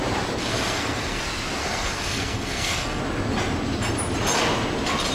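Double-stack intermodal train's loaded well cars rolling past close by: a steady rumble and clatter of steel wheels on the rails, with one sharp, louder clack about four and a half seconds in.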